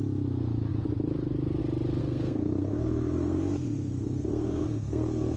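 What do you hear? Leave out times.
Honda Recon 250 utility ATV engine running under changing throttle, its pitch rising and falling as it is ridden over a rough trail. Scattered short knocks and clatters from the machine jolting over the bumps.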